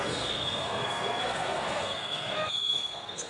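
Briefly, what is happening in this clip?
Busy indoor volleyball hall: a constant babble of players' and spectators' voices from many courts, with volleyballs being hit and bouncing on the court floor. Several short, steady, high whistle blasts, typical of referees' whistles, sound at intervals.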